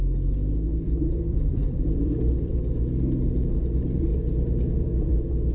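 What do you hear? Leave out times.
A Jeep driving on a dirt road, heard from inside the cabin: a steady low rumble of engine and tyres. The engine note drifts slightly up and down, with light rattles here and there.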